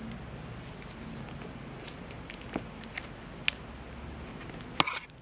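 Scattered small clicks and crackles of fingers picking and peeling rubbery silicone sealant off a plastic automatic choke unit, the loudest a few quick clicks about four and a half seconds in, over a faint steady hiss.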